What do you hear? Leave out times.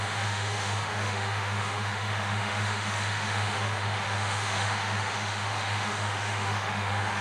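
Claas Cougar 1400 self-propelled mower running steadily under load as it mows grass: an even, low diesel engine hum with the dense whir of its mowing units over it.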